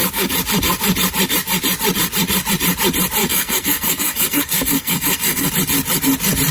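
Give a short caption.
Folding hand saw cutting through a dead log in quick, even back-and-forth strokes.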